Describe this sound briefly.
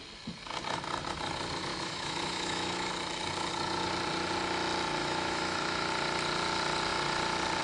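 Corded electric demolition hammer chiselling into a concrete slab.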